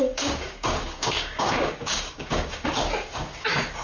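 Bare feet landing on a padded floor mat during star jumps: a run of uneven thumps, about two a second, from several people jumping.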